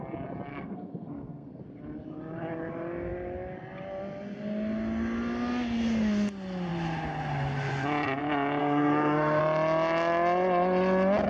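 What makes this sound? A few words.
car engine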